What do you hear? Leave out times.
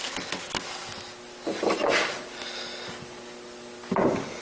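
Steel reed valve plate of a two-cylinder air compressor being handled and moved on a wooden workbench.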